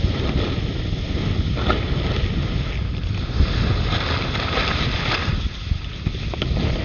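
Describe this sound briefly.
Wind noise on the microphone during a downhill ski run.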